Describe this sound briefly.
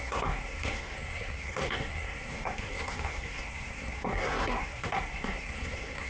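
Thick tomato sauce poured from a frying pan over meatballs in a ceramic dish: soft splashing and slopping of the sauce, with scattered light clicks and knocks of the pan against the dish, over a faint steady hum.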